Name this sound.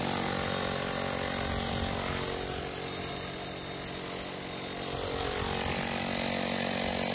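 demolition hammer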